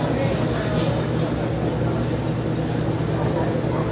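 Indistinct voices from onlookers over a steady low hum.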